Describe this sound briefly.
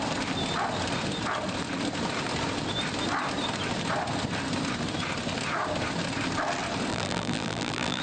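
English bulldog trotting on a dog treadmill, the machine's steady rumble running under the dog's repeated heavy panting breaths.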